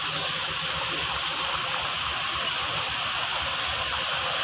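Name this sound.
hiss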